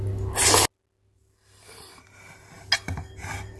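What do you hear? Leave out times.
Close-up eating sounds: a person chewing cheese-covered BBQ chicken wings, with wet mouth sounds and light clicks of wooden chopsticks against a bowl.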